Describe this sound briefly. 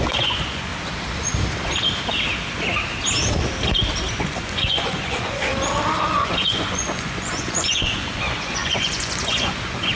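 Hens clucking, with many short high peeps throughout.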